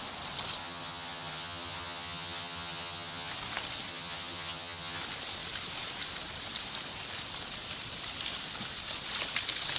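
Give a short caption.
Dry autumn leaves falling and pattering onto leaf litter, a steady crisp rustle like light rain.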